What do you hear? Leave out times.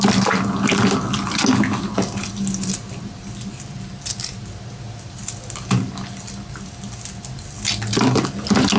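Wet, foamy soap squeezed and kneaded by hand in a plastic bowl of soapy water.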